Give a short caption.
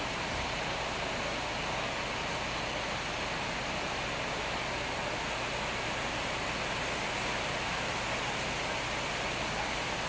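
Diesel coaches in a covered bus station.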